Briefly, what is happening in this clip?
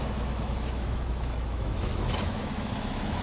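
Semi truck's diesel engine running, heard from inside the cab as a steady low drone.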